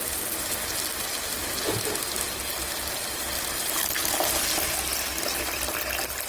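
Water poured in a steady stream into a pan of simmering berbere meat stew, splashing into the sauce; the pour stops near the end.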